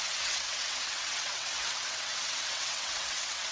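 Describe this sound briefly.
Steady loud sizzle of shredded chicken frying in hot oil in a skillet, just after chicken bouillon and warm water were poured into the pan.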